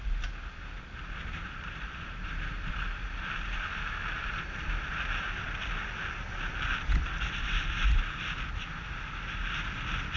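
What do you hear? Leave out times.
Wind rumbling on a helmet camera's microphone while cycling in traffic, with tyre and passing-vehicle noise.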